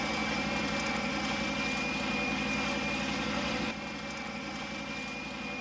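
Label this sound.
ATV engine, winch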